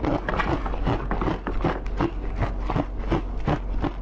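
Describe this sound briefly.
Close-miked eating sounds: biting into and chewing jelly, with a dense run of wet clicks and smacks.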